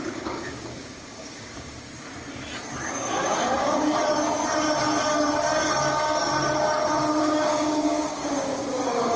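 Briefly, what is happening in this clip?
Top Spin amusement ride running: its drive machinery whines in long tones that rise and fall in pitch as the gondola and arms speed up and slow down.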